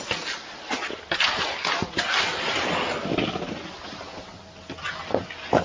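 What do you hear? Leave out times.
Wet concrete sliding down a metal chute and being shoved and spread with a shovel and rakes: irregular scraping, with knocks of the tools against the chute and rebar. A faint steady low hum.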